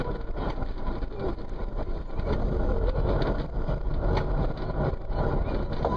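Tractor engine running steadily, heard from inside the cab, with a few short clicks and knocks scattered through.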